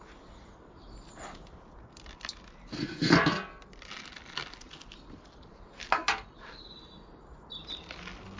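Dry bird food tipped from a metal tin onto a decking-board bird table and spread by hand, a rattling, crackling spill that is loudest about two and a half seconds in, with a sharper knock of the tin just after six seconds. Small birds chirp faintly now and then.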